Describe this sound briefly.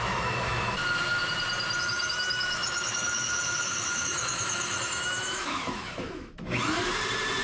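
Electric drill driving a hole saw through wood, the motor whining at speed.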